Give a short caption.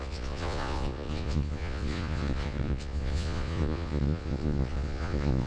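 Wind buffeting the microphone, mixed with the crunch and rattle of a mountain bike rolling fast over a dry, rocky dirt trail, with scattered sharp clicks from stones and the bike's parts.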